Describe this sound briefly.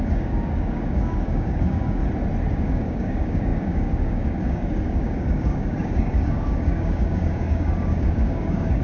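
Steady road noise heard inside a moving car's cabin: tyres on the pavement and the engine, low and even throughout.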